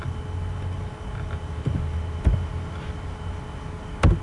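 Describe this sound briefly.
Steady low hum of microphone and room noise, broken by a few sharp clicks from computer keys and mouse as text is selected and typed.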